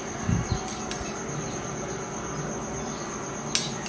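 A cricket trilling steadily at a high pitch. A metal spoon clinks once against a small brass bowl near the end, with a couple of soft low knocks about half a second in.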